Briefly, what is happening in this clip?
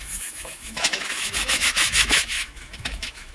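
Brisk scratchy rubbing on a plastic computer keyboard.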